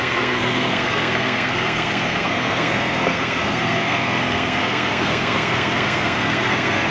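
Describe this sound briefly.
John Deere 5310 tractor's three-cylinder diesel engine running steadily at working revs while driving a rotary tiller on its PTO, with a few small knocks.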